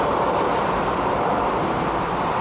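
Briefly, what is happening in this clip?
A steady rumbling noise that swells and eases gently in loudness, with no distinct knocks or strikes standing out.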